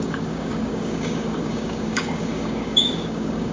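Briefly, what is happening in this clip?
A person quietly chewing a pork chop held in the hands, with a few sharp mouth clicks and lip smacks.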